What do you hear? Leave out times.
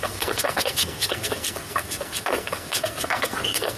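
Irregular scratchy rustling and clicking close to the microphone as a young puppy is handled and lifted out of a blanket-lined box.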